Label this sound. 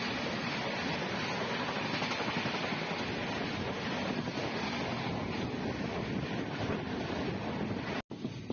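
train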